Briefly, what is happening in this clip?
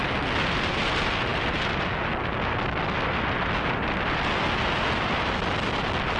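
Loud, steady wind buffeting the camera microphone on a motor scooter riding at speed, a rushing roar with no distinct engine note.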